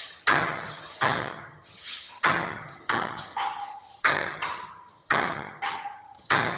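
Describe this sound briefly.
Table tennis rally.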